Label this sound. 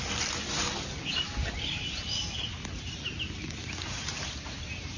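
outdoor ambience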